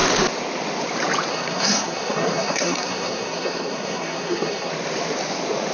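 Small stream flowing, a faint steady rush of shallow water. A loud rustling at the start cuts off abruptly after half a second, and a single sharp click comes about three seconds in.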